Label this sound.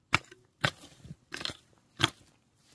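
hoe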